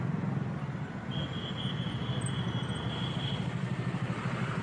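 Busy city street noise heard from a moving bicycle in a large group of cyclists, with car and motorbike traffic around. A high steady squeal lasts about two seconds near the middle.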